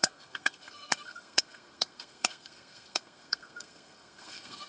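A metal spoon clinking and knocking against a metal cooking pot as food is stirred: sharp, ringing clinks about twice a second, stopping a little before four seconds in. Near the end a short bleating call is heard.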